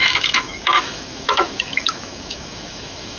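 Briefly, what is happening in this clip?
A hand splashing into a glass tank of water and lifting out a small object, with water dripping and splashing back into the tank.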